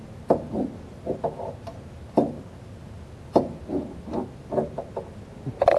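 Hand tool clicking and knocking against metal on a car engine's timing cover while bolts are being removed: separate sharp clicks about once a second, then a louder clatter near the end.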